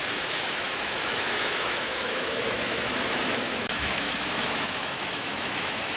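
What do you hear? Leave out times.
Model trains running around a layout: a steady rattle of small wheels on the rails with a motor hum.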